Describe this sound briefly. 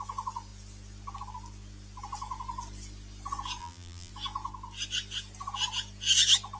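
Taiwan blue magpie giving alarm calls at a snake on the ground.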